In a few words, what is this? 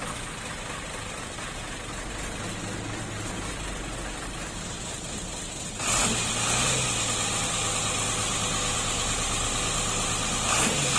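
bus engine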